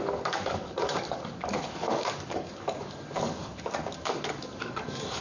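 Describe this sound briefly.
An American Bully eating raw satin balls, a sticky ground-beef mix, licking and chewing it off the floor and a metal pan: quick, irregular wet smacks and clicks.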